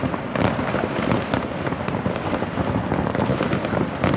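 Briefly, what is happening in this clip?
Many fireworks going off all over a town at once.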